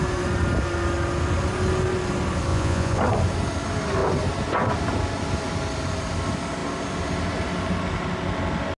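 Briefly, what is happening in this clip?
Cat M315 wheeled excavator running steadily, with a held tone that sags in pitch a couple of times as the hydraulics take load while the bucket is swung and tilted. Five or six sharp metallic clunks come from the bucket and attachment linkage.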